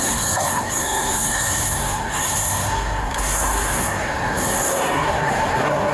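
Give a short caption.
Southern Class 455 electric multiple unit approaching on a curve.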